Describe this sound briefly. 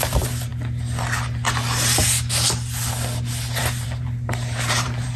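Paper pages of a book being rubbed and handled: continuous rustling with scattered sharp crinkles and taps.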